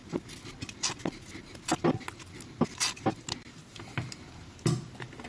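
Irregular light clicks and taps as a Poco smartphone with a glass back and a thin blade are handled on a silicone repair mat: the blade is pulled out and put down, and the phone is picked up and turned over.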